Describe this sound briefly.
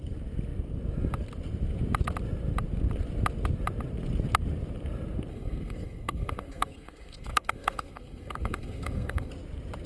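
Mountain bike riding fast down a dirt singletrack: a low rumble of tyre and wind noise that swells and fades, with frequent sharp clicks and rattles from the bike jolting over bumps.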